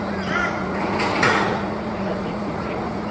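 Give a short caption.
Bird calls outdoors.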